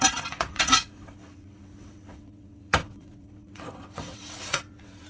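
Metal clinks and knocks as the Myford countershaft pulley assembly is handled and clamped in a vise: a quick cluster of clinks in the first second, a single sharp click about three seconds in and another near the end, with a short rubbing rustle a little before that.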